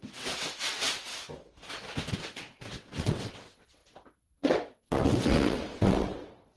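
Cardboard box and plastic packing being handled while a thickness planer is unpacked: a series of rustles and scrapes that start and stop abruptly several times, with short gaps between them.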